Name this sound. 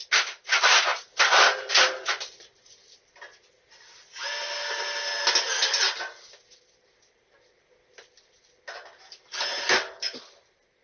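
drill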